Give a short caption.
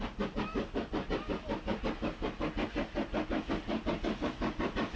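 USATC S160 2-8-0 steam locomotive No. 6046 approaching, its exhaust beating in a fast, even rhythm that grows steadily louder.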